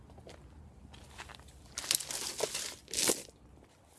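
Dry palm fronds and leaves crunching and crackling. There is a crackly stretch about two seconds in, then a shorter, louder crunch about a second later.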